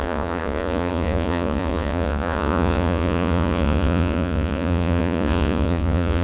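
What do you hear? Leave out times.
Mountain bike rolling fast along a dirt trail: a steady rumble of the tyres on dirt, with wind buffeting the microphone.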